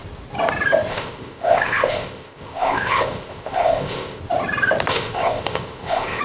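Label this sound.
turkey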